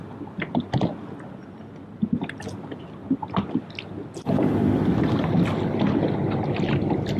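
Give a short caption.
Small waves lapping and slapping against a boat's hull in irregular knocks, with wind on the microphone.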